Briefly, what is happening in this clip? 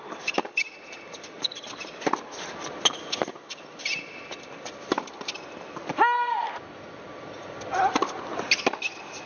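Tennis rallies on an indoor hard court: sharp repeated racket strikes and ball bounces, with short high squeaks of shoes on the court surface.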